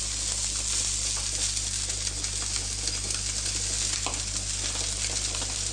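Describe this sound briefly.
Pork tenderloin searing in hot oil in a frying pan.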